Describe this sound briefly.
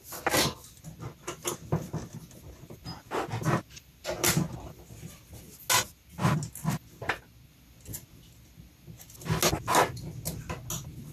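Irregular clicks, taps and knocks of small metal and plastic parts being handled and fitted by hand, as an RC crawler's suspension links and axle are assembled.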